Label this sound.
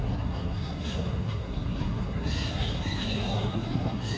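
bird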